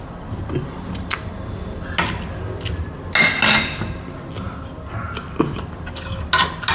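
A metal spoon clinking and scraping against a plate during a meal: a handful of sharp clinks at irregular intervals, the loudest pair about three and a half seconds in and a few more near the end.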